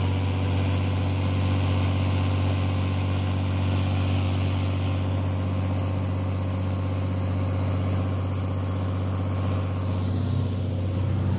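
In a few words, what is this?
boat engine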